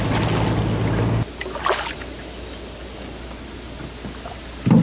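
Wind rushing over the microphone from a canoe on open water, which cuts off abruptly after about a second and a half to quiet lapping water. There is a brief splash about two seconds in and a short low knock near the end.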